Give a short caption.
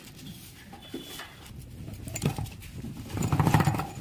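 Handling noises from a fresh-concrete air meter.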